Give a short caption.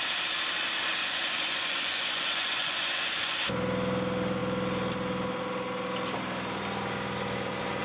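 Excavator-mounted hydraulic core drill boring into rock with water flushing: a steady, high-pitched grinding hiss.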